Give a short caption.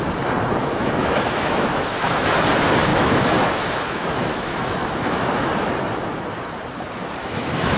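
Ocean surf: waves breaking against a seawall and washing over the promenade, a rushing noise that swells and eases with each wave.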